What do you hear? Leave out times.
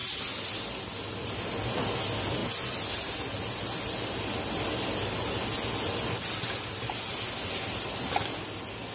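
Automatic bottle filling and foil sealing machine running: a steady hiss over a low hum.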